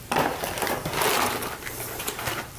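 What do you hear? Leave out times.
Plastic bags holding Ethernet cables crinkling and rustling in short, irregular bursts as they are pushed down into a cardboard box.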